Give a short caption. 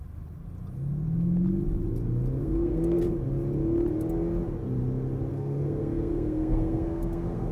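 Audi SQ5 TDI's 3-litre six-cylinder diesel with sequential twin turbochargers pulling hard, heard from inside the cabin.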